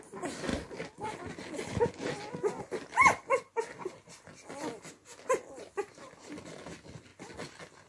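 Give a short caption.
Week-old Bernese mountain dog puppies nursing on their mother: many short squeaks and whimpers.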